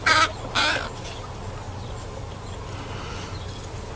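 Chickens cackling: a quick run of short, sharp calls about three a second, trailing off about a second in, then only faint background.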